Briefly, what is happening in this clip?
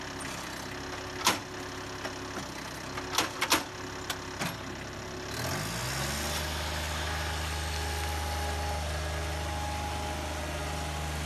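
Bobcat 463 skid-steer loader's diesel engine running, first at a low idle with a few sharp clanks.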